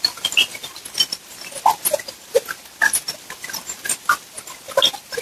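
Rain, heard faintly as irregular drips and taps of falling drops, several a second, over a light hiss.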